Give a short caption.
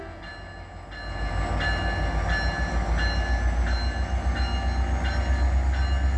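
Caltrain MP36PH-3C diesel locomotive running at the platform.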